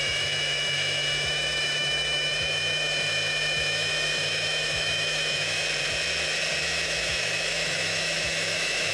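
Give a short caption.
Hilti SF 6H-22 cordless hammer drill running with no load, its motor whine rising very slowly and steadily in pitch as the trigger is squeezed bit by bit. This shows its fine variable-speed trigger control.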